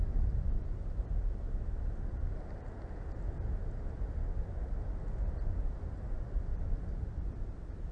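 Snowstorm wind gusting against the nest-cam microphone: a heavy, low rumble that swells and eases with the gusts, with a fainter rush of wind through the trees above it.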